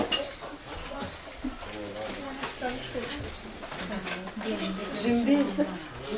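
Indistinct chatter of several people in a room, with a single sharp clink of tableware just after the start.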